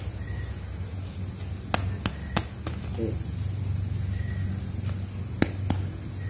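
Light clicks of a plastic toy hair comb being picked up and handled: three sharp clicks a little before halfway and two more near the end, over a steady low hum.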